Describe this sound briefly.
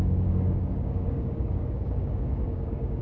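Tire and road noise heard inside the cab of a Toyota Tacoma cruising at about 55 mph on smooth, newly paved road: a constant low rumble with a steady hum above it from aggressive Goodyear Wrangler DuraTrac tires.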